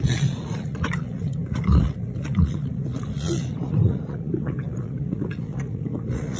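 Boerboel puppy making low vocal sounds while it mouths a bone on a concrete patio, with a few knocks, the loudest about two and two and a half seconds in.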